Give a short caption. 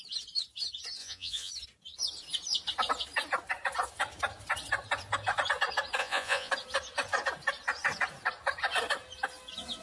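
A brood of chicks peeping continuously in high, overlapping chirps.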